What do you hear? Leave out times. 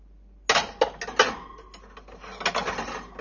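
Ceramic plates and bowls clinking and knocking against one another and the shelf as they are lifted, stacked and set down, in irregular clusters of sharp clinks with short pauses between.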